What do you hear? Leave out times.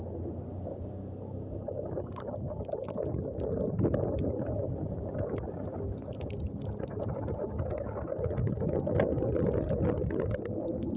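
Motorcycle riding through standing water on a flooded road: the engine hums under the hiss and splash of spray thrown up by the tyres, with wind on the microphone.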